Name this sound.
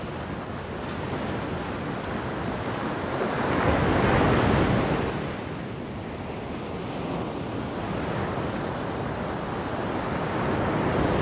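wind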